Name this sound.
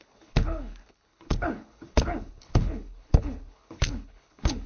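hammer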